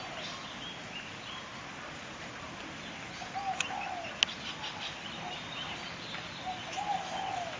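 Kalij pheasant giving a series of soft, low, cooing calls, short notes that rise and fall, repeated every second or so, with a longer run of them near the end.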